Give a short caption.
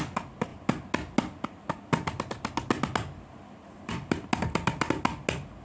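A single can played with the hand as a drum kit.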